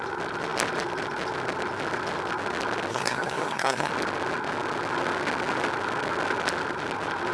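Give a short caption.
Steady rolling noise of a bicycle riding along a city street, with wind on the camera microphone and a few sharp clicks and rattles from the bike.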